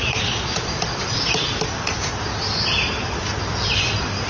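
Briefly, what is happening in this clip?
Pileated woodpecker chiselling into a tree trunk as it digs out a large cavity.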